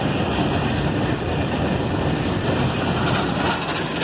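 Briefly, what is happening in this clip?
Loaded BOXN open freight wagons rolling past close by: a steady, continuous noise of steel wheels running on the rails.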